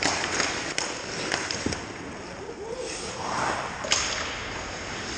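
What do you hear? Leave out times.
Ice hockey play at the rink: a steady scrape and hiss of skates on ice, broken by several sharp clacks of sticks striking the puck.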